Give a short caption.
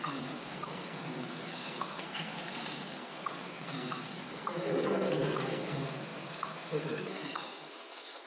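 Steady high-pitched insect chorus, crickets or similar.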